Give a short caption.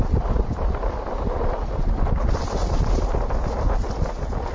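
Wind buffeting the camera microphone during a fast e-mountain bike ride, over the steady rumble of knobby tyres on a dirt and gravel road. It runs without a break and is loud.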